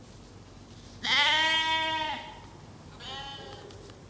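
Zwartbles sheep bleating twice: a long, loud baa about a second in, then a shorter, fainter one. It is the call of a sheep that has strayed to the wrong side of the fence, away from its flock.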